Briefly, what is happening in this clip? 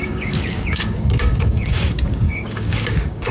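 Light metallic clicks and clinks, scattered irregularly, as loosened lug nuts are worked off a camper trailer's wheel studs with a socket wrench and by hand, over a steady low rumble.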